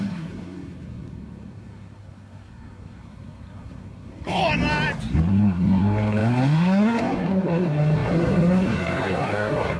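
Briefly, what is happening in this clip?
Supercar engines pulling away.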